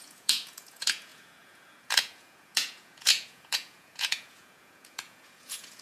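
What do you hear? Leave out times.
Stone flake being pressure-notched with a hand-held notching tool: irregular sharp clicks and snaps as small flakes pop off the edge to form the teeth of a denticulate.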